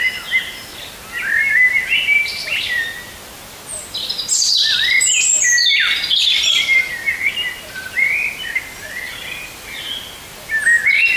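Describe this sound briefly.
Birds singing.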